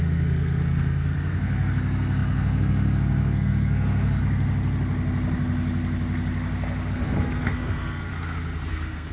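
An engine running steadily under load as a speedboat is hauled up the ramp on its trailer. Its note shifts about one and a half seconds in and eases off near the end.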